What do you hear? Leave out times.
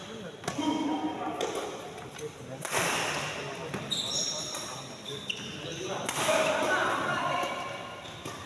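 Badminton rally: repeated sharp racket strikes on the shuttlecock, with short high squeaks of court shoes on the mat between them.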